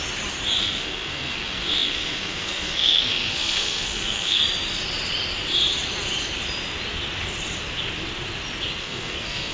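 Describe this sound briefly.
Woodland songbirds calling and singing in short repeated phrases over a steady hiss.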